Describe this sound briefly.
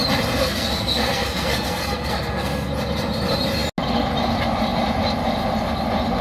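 Crawler bulldozer working, its diesel engine running steadily under a continuous squeal and clank of its steel tracks.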